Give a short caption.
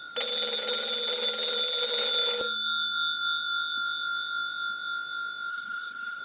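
Western Electric bell box's two gongs rung by its telephone ringer on a standard ring cycle from a line test set.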